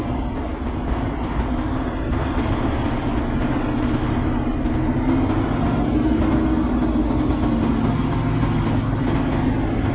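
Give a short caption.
Loaded heavy truck driving, heard from inside the cab.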